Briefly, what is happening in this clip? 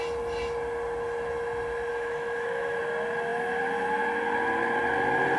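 The DCC sound decoder's speaker in an HO-scale E353 limited express model plays the electric train's running sounds.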